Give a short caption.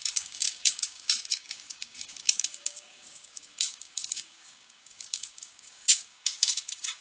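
Small steel parts of a toy's pump mechanism clicking and clinking as they are fitted together by hand: a coil spring and rod worked into a stamped metal housing.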